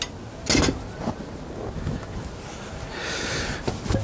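Handling noise from a heavy crossbow and its windlass gear: a single sharp knock about three quarters of a second in, then a soft scraping rustle a little after three seconds.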